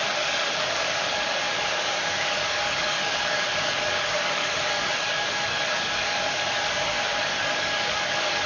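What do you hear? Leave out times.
Two electric blowers running steadily as they inflate a rescue air cushion: a continuous rushing of air with a steady whine.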